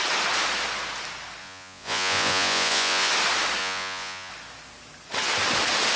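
Sea waves breaking, in three surges: each rushes in fast and then fades away over about three seconds, with a new one arriving about two seconds in and another near the end.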